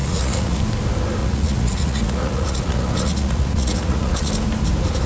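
Marker pen writing on a glass lightboard: short scratchy strokes in quick groups as a word is written, over a steady low hum.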